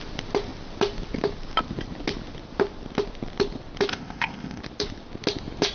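Dry grass tinder fire crackling, with sharp snaps coming about twice a second.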